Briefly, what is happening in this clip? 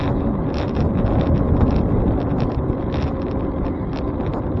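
Wind buffeting the microphone and road noise from a bicycle riding along a city street, with a fast, irregular rattle of clicks throughout.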